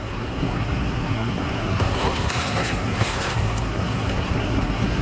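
Wheel loader's diesel engine running steadily. About one and a half seconds in comes a stretch of crunching and scraping lasting a second or so, as its fork pushes in through the car's broken window glass.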